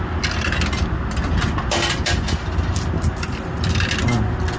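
Coins fed into a Dixie Narco vending machine's coin slot, several sharp clinks as they drop through the coin mechanism, the loudest about two seconds in, over a steady low rumble of traffic.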